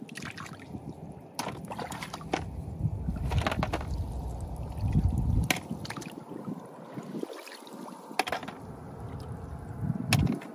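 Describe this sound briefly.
Hands splashing and sloshing in shallow, muddy rice-field water while snails are picked out by hand, with irregular small splashes.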